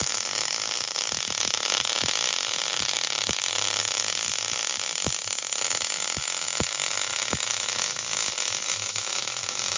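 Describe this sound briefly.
MIG welding arc crackling and sizzling steadily, with many sharp pops, from an Eastwood MP250 welder laying weld on steel brackets.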